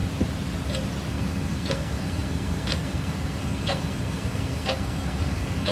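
A clock ticking faintly, one tick a second, over a low steady hum.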